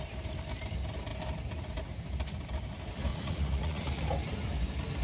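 Steady low engine and road rumble heard from inside a Toyota Kijang's cabin as it drives, with a brief knock about four seconds in.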